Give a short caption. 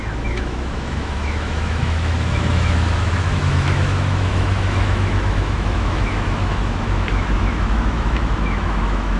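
Low rumble of motor-vehicle traffic with engines running, swelling and easing as vehicles pass.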